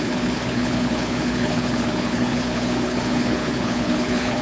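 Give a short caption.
A steady mechanical hum with a constant low droning tone and an even hiss under it, unchanging throughout.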